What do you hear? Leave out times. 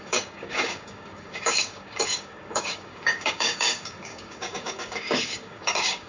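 Metal fork clinking and scraping against a dinner plate during a meal.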